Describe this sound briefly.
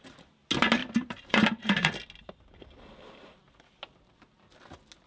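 Glass canning jars clinking against one another and against the aluminum pressure canner as they are loaded in, in scattered clusters of sharp clinks and knocks.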